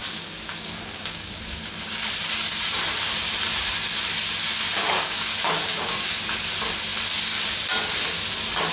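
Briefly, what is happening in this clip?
Chopped onion, garlic and green chillies sizzling in a little oil in a kadai while a perforated metal spoon stirs them, scraping and tapping against the pan now and then.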